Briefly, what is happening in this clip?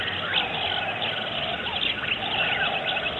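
Wild birds chirping and calling in the bush.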